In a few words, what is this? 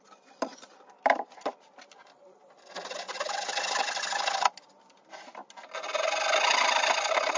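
wood rasping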